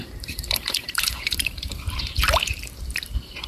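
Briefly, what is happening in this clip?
Freshwater mussels being pulled by hand from a wet mud bank: scattered small wet squelches, drips and light clicks of shell, faint throughout.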